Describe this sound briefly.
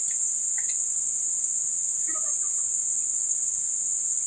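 Steady, high-pitched insect chorus droning in two constant bands.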